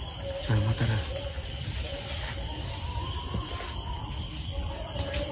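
Insects, such as crickets, chirring steadily over a low rumble, with a brief low voice about a second in.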